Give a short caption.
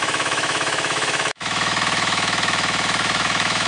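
Kirloskar power tiller's single-cylinder engine running steadily under load while its rotary tines churn through dry, stony soil.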